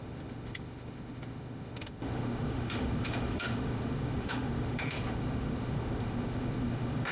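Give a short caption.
Small metallic clicks and taps of steel bolts being handled and fitted into an aluminium spindle mount clamp by hand, over a steady low hum.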